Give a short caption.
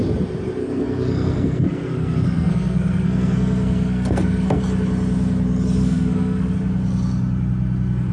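Ford F-150 Raptor's 3.5-litre twin-turbo V6 idling steadily.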